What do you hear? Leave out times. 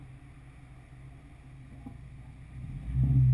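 1984 Mini Mayfair's A-series four-cylinder engine running on the move, with road noise.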